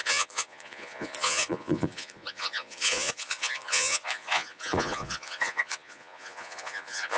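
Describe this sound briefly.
Carpentry work on a wooden frame: irregular short, sharp bursts and clatter, about twenty of them, as lumber is handled and fastened.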